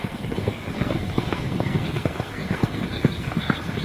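Horse hoofbeats on grass: a quick, irregular run of dull thuds.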